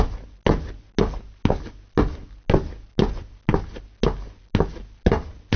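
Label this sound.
footsteps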